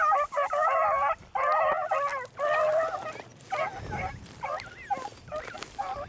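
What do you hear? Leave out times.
A pack of beagles baying in rapid, overlapping short calls as they run a rabbit's scent track.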